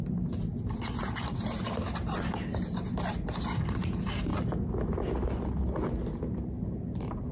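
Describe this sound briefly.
Rustling and crinkling of a cloth dust bag and crumpled wrapping, with scattered clicks and taps, as a leather handbag is unpacked and handled on a desk.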